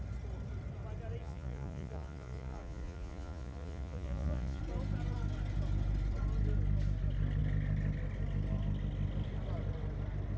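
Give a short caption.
Classic car engines running at low speed as the cars roll slowly past one after another.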